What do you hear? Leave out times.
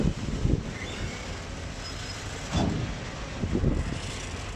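Freight train of open-top ore wagons rolling slowly past: a steady low rumble broken by irregular heavy clunks from the wagons, with a few brief, thin, high wheel squeals.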